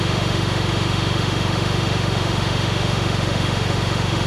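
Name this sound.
lawn tractor engine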